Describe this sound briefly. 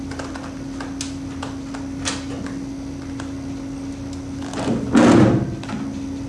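Small metal clicks and taps.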